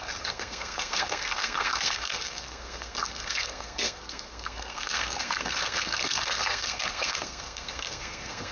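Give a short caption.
Old English Sheepdog puppy lapping and splashing pond water with its muzzle, in irregular bouts of small splashes.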